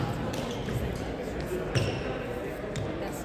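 Echoing sports-hall din of background voices, broken by a few sharp knocks and low thuds from badminton play on neighbouring courts: racket hits and footfalls on the wooden floor, one at the start, one about one and a half seconds in and one about two and a half seconds in.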